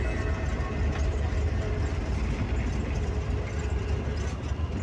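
Bus engine and road noise heard from inside the driver's cabin while the bus is driving: a steady low rumble.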